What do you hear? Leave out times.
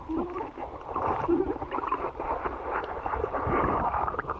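Muffled underwater sound of a shallow seagrass bed being waded through: water sloshing and gurgling, with many scattered small clicks and crackles as the bottom is stirred.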